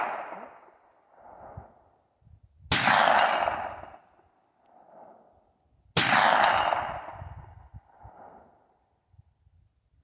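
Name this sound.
rifle gunshot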